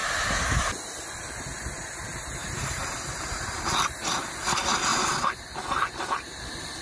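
Steam hissing steadily from the boiler of a Merryweather steam fire pump as its safety valve blows off at full pressure. The hiss changes about a second in, and a few clicks and knocks from brass valve handles come between about four and six seconds in, as the boiler-feed injector is started.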